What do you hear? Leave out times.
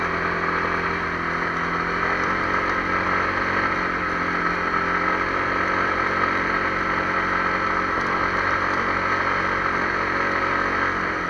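Kymco MXU 300 ATV's single-cylinder engine running at a steady speed on the move.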